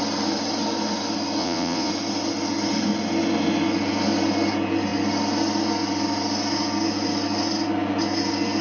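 JIB W0903X wood lathe running while a cutter on a sphere-turning jig scrapes the outside of the spinning wooden bowl blank, a steady hiss of cutting over the lathe's motor hum. The cutting hiss lets up briefly a few times as the cutter eases off the wood.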